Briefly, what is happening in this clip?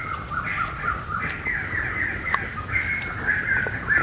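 Birds calling in long runs of short repeated notes over a steady high-pitched insect drone, with scattered sharp taps of a knife on a wooden chopping block as shallots are sliced.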